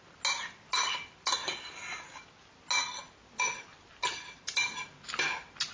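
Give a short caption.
A metal eating utensil clinking against a bowl.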